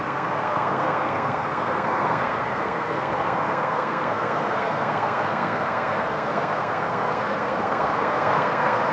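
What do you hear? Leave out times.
Strong wind rushing steadily across the microphone.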